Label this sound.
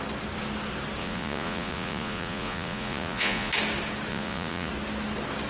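welding electrode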